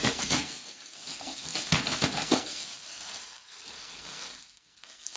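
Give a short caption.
Bubble wrap crinkling and crackling irregularly as it is handled and pulled off a boxed appliance.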